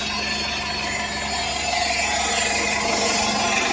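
City bus engine idling: a steady low hum with a constant drone, growing slightly louder toward the end.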